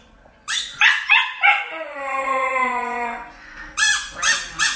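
White husky puppy giving four quick yips, then a long howl that falls slightly in pitch, then three more short yips near the end.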